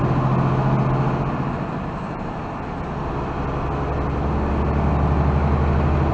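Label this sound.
truck engine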